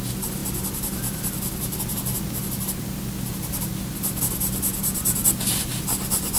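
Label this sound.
colored pencil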